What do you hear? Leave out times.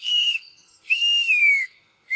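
Maienpfeife (tree-bark whistle) blown in a run of clear, high notes, some held and sliding down or up in pitch, ending in four short toots.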